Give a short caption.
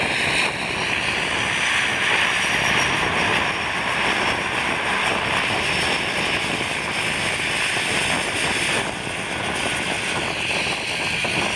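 De Havilland Canada DHC-6 Twin Otter's two Pratt & Whitney PT6A turboprops running as the aircraft taxis close by.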